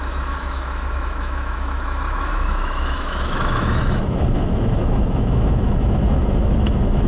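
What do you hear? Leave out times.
Car road and engine noise in a car.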